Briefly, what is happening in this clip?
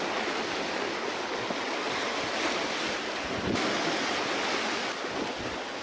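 Small waves washing and splashing against the rocks of a breakwater, with wind buffeting the microphone.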